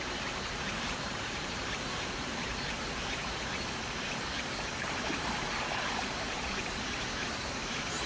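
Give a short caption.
Water splashing and lapping as a person floating on his back paddles with his arms, over a steady rush of flowing stream water.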